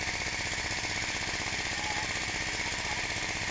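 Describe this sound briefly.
A small engine running steadily, with a rapid, even chug.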